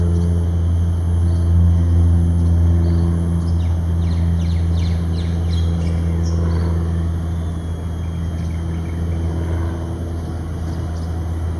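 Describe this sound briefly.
A steady low drone-like hum with overtones under outdoor ambience.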